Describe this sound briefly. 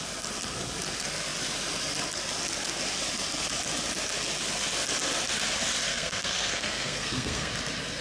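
N-gauge model train (TOMIX Kintetsu 80000 series Hinotori) running on its track: a steady whirring hiss with many small clicks from the wheels on the rails.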